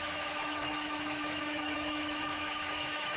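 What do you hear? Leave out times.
CNC wood lathe running steadily as it turns wooden cue sticks: a constant motor hum with a few higher whining tones over the hiss of cutting.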